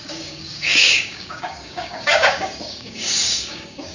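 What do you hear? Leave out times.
Chickens calling.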